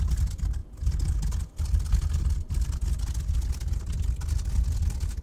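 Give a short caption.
Fast typing on a computer keyboard: a rapid, continuous run of keystrokes, each with a deep thud under the click, broken by a few brief pauses.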